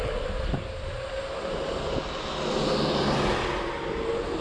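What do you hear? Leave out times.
Xiaomi Mi 1S electric scooter riding: the hub motor gives a thin whine that wavers up and down with speed, over a steady rumble of tyres and wind.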